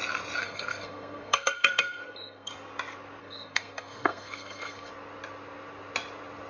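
Metal spoon stirring and scraping in a small stainless steel saucepan of broth, melting palm sugar into it. A cluster of sharp ringing clinks comes near one and a half seconds in, then a few scattered single clinks, over a faint steady low hum.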